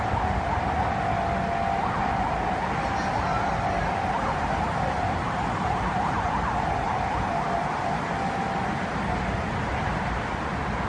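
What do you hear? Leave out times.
City street traffic noise with a faint wavering tone like a distant siren.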